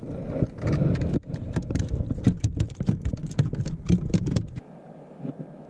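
Rapid, irregular knocks, rattles and thumps while a spotted seatrout is landed and handled aboard a small fishing boat, the fish thrashing. About five seconds in the clatter stops abruptly and only a faint steady hiss remains.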